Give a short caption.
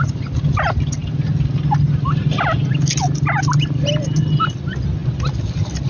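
Grey francolins giving many short, soft clucks and chirps, with a few rushes of scratchy dry-soil noise as they dust-bathe. A steady low hum runs underneath.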